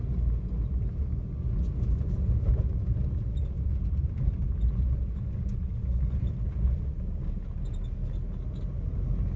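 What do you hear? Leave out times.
Steady low rumble of a car driving on a rough asphalt road, heard from inside the cabin: engine and tyre noise, with a few faint clicks.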